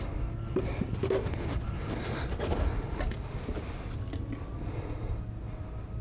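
Tire spoon and rim protector being worked onto a motorcycle wheel rim while levering on a tire: two sharp clicks about a second in, then faint rubbing and scraping.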